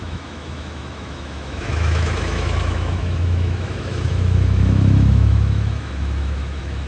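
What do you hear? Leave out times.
A car's engine and road sounds.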